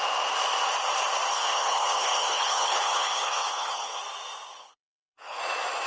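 Model railway trains running on the track: a steady whirring hiss with a faint high whine from the locomotive motor. It cuts out for a moment about four and a half seconds in and fades back in.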